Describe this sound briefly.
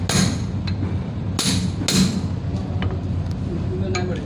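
Six hammer blows on the steel steering knuckle of a tractor's front axle, struck in three pairs, each blow ringing with a metallic clink. They come while the knuckle assembly is being driven into place over its freshly greased king pin bearing.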